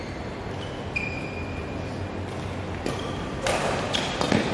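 Badminton rally: short high squeaks of court shoes on the floor, then a run of sharp racket strikes on the shuttlecock starting about three seconds in, four in under two seconds.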